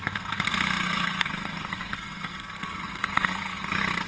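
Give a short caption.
Racing go-kart's small engine running hard at race pace, heard from on board the kart.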